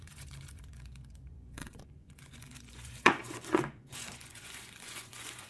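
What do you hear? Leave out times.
Unboxing packaging being handled: crinkling and tearing throughout, broken by a few sharp knocks.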